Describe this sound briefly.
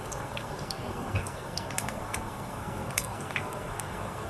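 Gulab jamun dough balls frying gently in warm ghee: a faint, low sizzle with scattered small pops and ticks.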